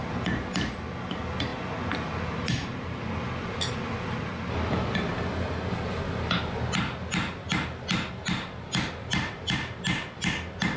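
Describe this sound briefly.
Hand hammer striking a red-hot wrought-iron axe head on an anvil.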